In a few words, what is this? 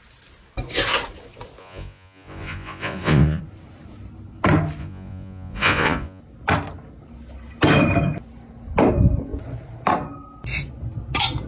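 dishes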